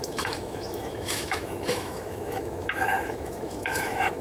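Minari pancake sizzling as it fries in a pan, with three sharp metal clinks of a utensil against the cookware.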